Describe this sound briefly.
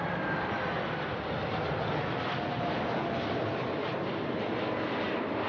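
Boeing 747-400F freighter passing low on landing approach: the steady rushing noise of its four turbofan engines.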